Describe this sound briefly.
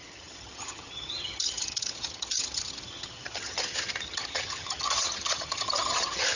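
Light clicking and rattling from a homemade plastic-tube seed planter as it is pushed into the soil and bean seeds are dropped through its funnel.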